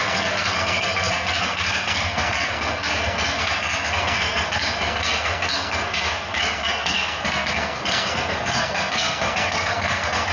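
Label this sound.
motorcycle engine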